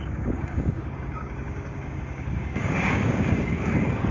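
Motor vehicle engine running while driving, with a steady low rumble; about three seconds in the noise grows louder and rougher.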